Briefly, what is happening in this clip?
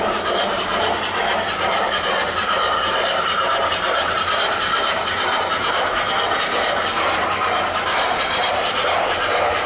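Tinplate toy electric trains running on their track: a steady mechanical running noise with a regular clicking of wheels over the rail joints and a low steady hum underneath.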